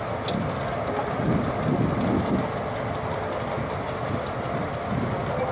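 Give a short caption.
Steam traction engine belt-driving a circular saw bench, running steadily with a thin high whine and a fast, irregular ticking.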